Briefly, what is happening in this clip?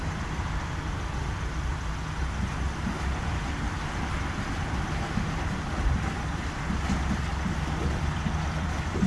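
Commercial front-loading washing machine on its wash cycle, the drum turning and tumbling the wet load with a steady low rumble.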